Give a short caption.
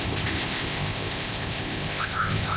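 Heavy rain and road spray beating on a moving vehicle, heard from inside the cab as a loud, steady rushing noise blended with tyre and wind noise.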